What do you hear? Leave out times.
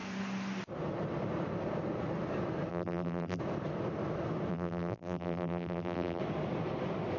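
Airliner cabin noise: a steady roar of engines and rushing air.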